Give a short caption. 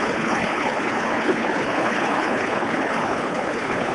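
Steady rush of wind on the microphone and water moving past a tour boat under way.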